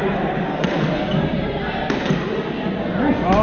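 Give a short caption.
Badminton rally in a reverberant sports hall.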